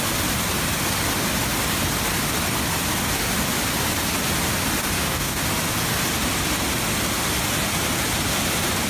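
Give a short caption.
Waterfall in rainy-season flood: muddy water pouring over a wide rock ledge and churning in the rapids below, a steady, loud rush of water.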